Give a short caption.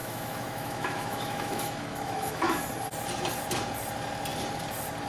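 John Deere 2038R compact tractor's diesel engine running steadily under load while its 270B backhoe works, with a steady whine over it. A few short knocks of the bucket against broken concrete come through.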